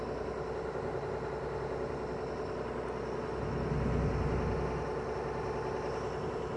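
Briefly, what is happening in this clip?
Diesel engine of a Doosan Solar 140LC-V hydraulic excavator idling steadily.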